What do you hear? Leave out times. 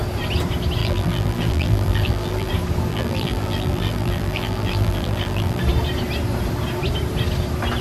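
A group of newly hatched chicks peeping continuously, many short high cheeps overlapping, over a steady low rumble.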